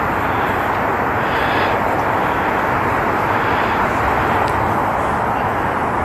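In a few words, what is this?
footsteps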